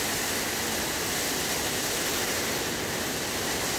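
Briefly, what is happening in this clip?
WashTec SoftCare2 Pro rollover car wash running.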